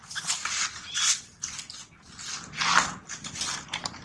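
Dry fallen leaves rustling and crunching in irregular bursts as two monkeys wrestle on them, in two spells about two seconds apart.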